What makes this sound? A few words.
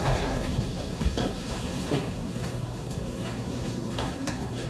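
dishes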